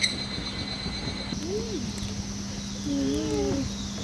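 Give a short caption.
Insects chirping at dusk.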